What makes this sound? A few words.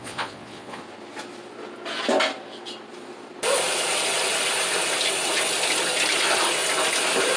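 water tap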